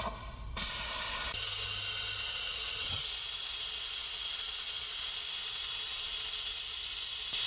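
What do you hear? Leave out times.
Compressed air hissing through a venturi-type cooling-system vacuum filler on the coolant reservoir, pulling a vacuum on the cooling system.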